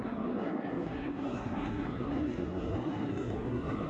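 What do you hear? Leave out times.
Airplane engine noise from an aircraft flying past, loud and steady, with a pitch that shifts slowly.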